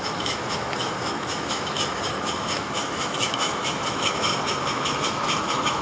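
Garden-railway model narrow-gauge locomotive and its train running past on the track, a rapid, even ticking over a steady rushing noise that grows louder near the end.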